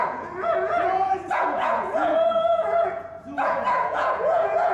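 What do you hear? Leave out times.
Police service dog barking loudly in repeated bursts while holding a suspect at bay.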